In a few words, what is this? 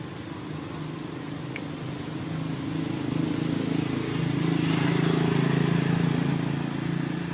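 vehicle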